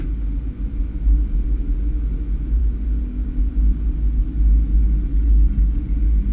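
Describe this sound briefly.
Steady low rumble of a car being driven, heard from inside the cabin.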